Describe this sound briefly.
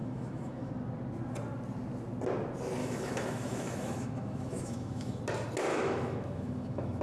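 Chalk scraping along a wooden ruler on a chalkboard as straight lines are drawn, with a few sharp knocks of the ruler and chalk against the board.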